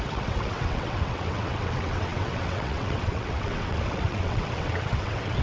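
Steady rush of flowing river water, with an uneven low rumble underneath.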